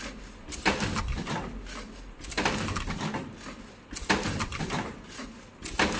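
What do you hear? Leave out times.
Automatic surgical mask production machine running.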